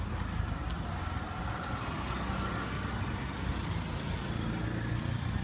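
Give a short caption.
Street traffic: auto-rickshaw and car engines running as they drive past, a steady mix of engine hum and road noise.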